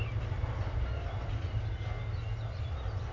Milkmaids Bridge UK - Freight Train, Long Tailed Tits and Whitethroats
I went to try out my new toy and where better than where trains pass from right to left. MixPre 6 11 with AB Pluggies set 2 feet apart.
England, United Kingdom, 8 July 2021